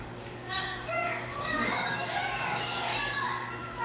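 Young children's voices reciting and chanting together with a teacher, several voices overlapping, heard as played back from a first-grade classroom video.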